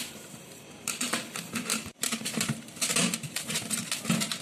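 Hands kneading wheat flour dough in a stainless steel plate: a quick run of soft slaps, squishes and light taps against the metal, starting about a second in.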